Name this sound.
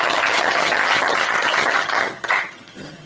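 audience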